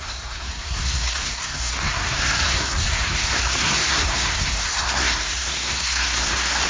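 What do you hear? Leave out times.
Water gushing from a garden hose onto ploughed soil: a faint, steady splashing hiss that swells and eases a couple of times.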